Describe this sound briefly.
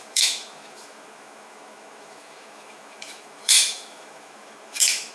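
Kansept Naska titanium-handled folding knife being flicked open and snapped shut over and over: about a dozen sharp metallic clicks, some in quick pairs, as the blade swings out and locks and swings back into the handle.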